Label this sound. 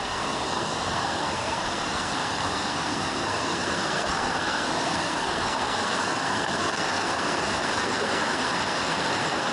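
stream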